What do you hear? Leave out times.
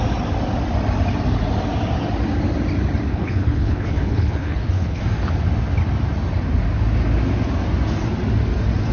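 City traffic at a tram junction: trams and cars passing, making a steady low rumble with faint rising and falling whines.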